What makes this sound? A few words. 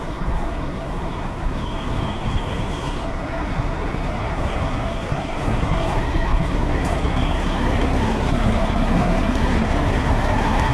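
fire engine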